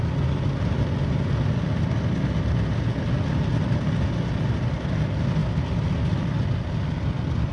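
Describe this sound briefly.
A cammed, full-bolt-on Ram pickup's engine at full throttle, heard from inside the cab.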